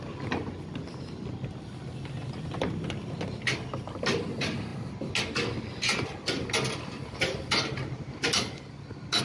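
Irregular sharp metallic knocks and clanks of a steel bar worked against rebar beam cages, growing more frequent, with a harsher noisy stretch of about a second near the end.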